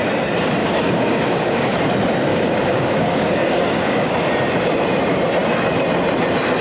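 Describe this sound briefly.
Double-stack intermodal container well cars rolling past at close range: a loud, steady rumble of steel wheels on the rails. Faint high wheel squeal runs through it, with occasional clicks over the rail joints.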